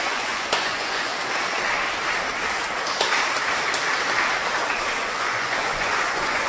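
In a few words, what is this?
applause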